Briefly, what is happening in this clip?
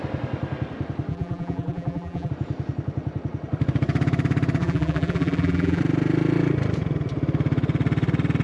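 Honda Grom's 125 cc single-cylinder four-stroke engine, breathing through a cylindrical muffler fitted with its supplied end baffle, under way on level road.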